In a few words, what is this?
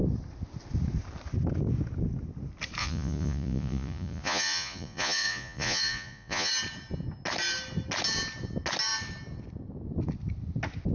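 gunfire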